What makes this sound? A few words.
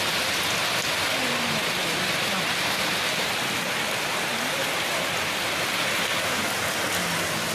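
rain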